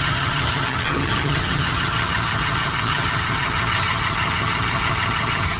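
Tata 1618 tipper truck's diesel engine idling steadily, with a single sharp metallic knock about half a second in. The engine note cuts off near the end.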